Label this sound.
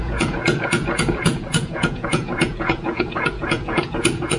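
stirring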